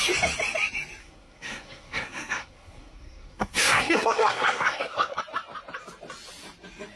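Loud bursts of people laughing: one breaks out suddenly at the start and another about three and a half seconds in, with a quieter gap between.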